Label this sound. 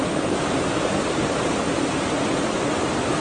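stream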